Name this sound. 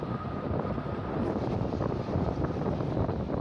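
wind noise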